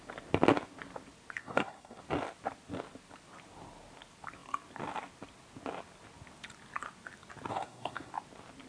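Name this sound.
chewing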